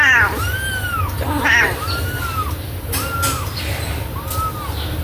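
Kittens mewing over and over: short, high, arched mews about once a second. Two louder meows come at the very start and about one and a half seconds in.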